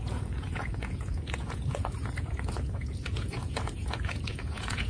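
Freshwater apple snail shells clicking and knocking together as they are picked up by hand out of shallow muddy water, with many short, irregular clicks.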